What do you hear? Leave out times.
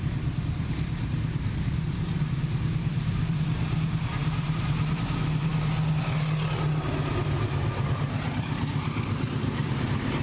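Diesel locomotive hauling passenger coaches past a level crossing, its engine giving a steady low drone.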